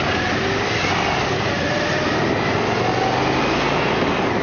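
Motorcycle under way: the engine runs steadily beneath constant wind and road noise, with a faint shifting engine pitch.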